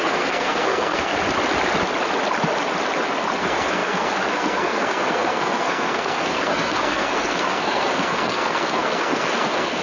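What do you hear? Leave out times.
Shallow stream rushing steadily over rocks.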